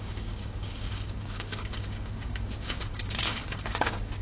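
A page of a paper instruction booklet being turned: a crisp rustle with several sharp crackles, strongest from about one and a half to four seconds in.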